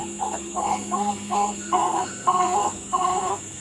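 A hen clucking in a steady run of short clucks, about two a second.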